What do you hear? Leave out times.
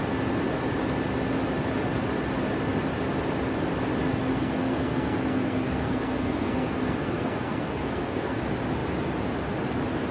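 EF65 electric locomotive standing with its freight train, a steady hum running under the station noise.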